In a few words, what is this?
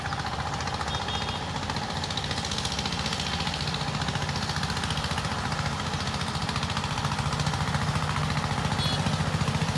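rumble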